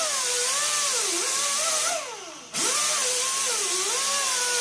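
Grinder with a cutting blade slicing a slot in a steel bumper. Its motor whine wavers and dips in pitch as the blade loads up in the cut. About two seconds in it winds down, then it comes back up to speed with a sudden rise a moment later.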